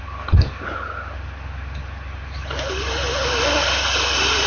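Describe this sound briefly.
A person blowing up a latex balloon by mouth.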